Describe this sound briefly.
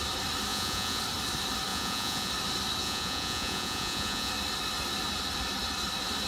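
Steam train pulling out of the station, its coaches rolling past on the rails: a steady rumble and hiss that hardly fades as the train draws away.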